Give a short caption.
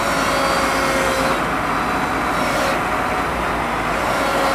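Diesel engines of road-rail excavators running steadily.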